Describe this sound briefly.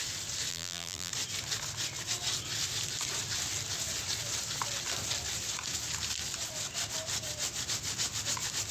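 A dry cement lump rubbed by hand against wire mesh screen, crumbling: a dense, rapid gritty grating with scattered sharp ticks of grit.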